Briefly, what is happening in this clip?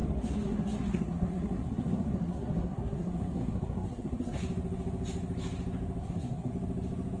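A motor running steadily at idle, a low even hum, with scattered light knocks and clicks over it.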